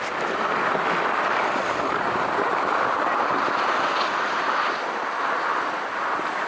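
Steady rush of wind over the camera microphone with the hiss of sliding on snow, during a downhill run.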